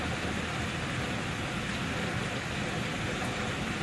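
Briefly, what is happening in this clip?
Steady rain falling, an even unbroken hiss with no distinct drops or thunder standing out.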